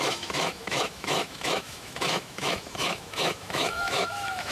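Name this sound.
coconut scraper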